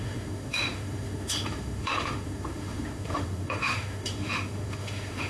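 A spoon clinking and scraping against a stainless steel saucepan in a string of sharp, irregular knocks, each ringing briefly. It is working out meat sauce that has stuck to the bottom of the pan from too little stirring.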